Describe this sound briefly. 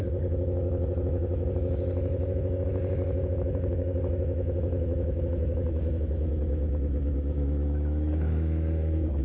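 Honda CBR1000RR inline-four engine running at low revs while the bike rolls slowly.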